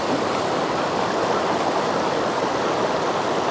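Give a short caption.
Steady rush of the Tellico River, a trout stream's flowing water making an even, unbroken hiss.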